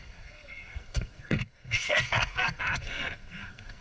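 Ice axe picks striking frozen waterfall ice, two sharp blows just after a second in, the second the loudest.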